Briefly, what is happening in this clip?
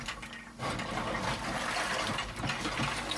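Excavator engine and hydraulics running under load as the bucket works through broken concrete and rubble, with knocks and scraping from the concrete chunks.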